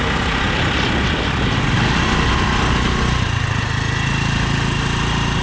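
Motor scooter's small engine running while it is ridden, with rushing noise from the ride; a steady engine hum settles in about halfway through.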